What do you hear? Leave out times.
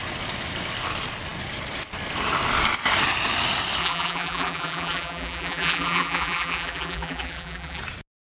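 Water from a hose spraying and splattering onto plastic-wrapped oyster mushroom baglogs: a steady spraying noise that swells louder a couple of times.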